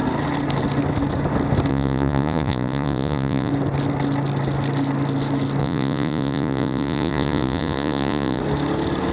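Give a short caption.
Arctic Cat Wildcat 1000 side-by-side's big V-twin engine running under way, a steady low rumble whose pitch rises and falls a little as the throttle changes.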